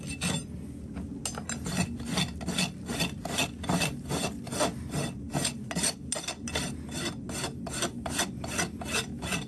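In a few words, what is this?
hoof rasp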